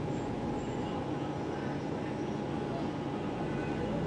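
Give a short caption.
Inside an Orion VII Next Generation hybrid-electric transit bus on the move: a steady whine and rumble from the drive and road.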